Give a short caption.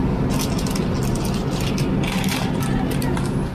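Car running with a steady low engine hum, heard from inside.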